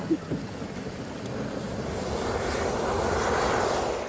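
Hot-air balloon propane burner roaring, growing steadily louder through most of the stretch.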